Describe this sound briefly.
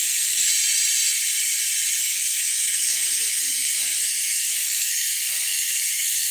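Steady, loud, high-pitched hiss with almost nothing in the low end.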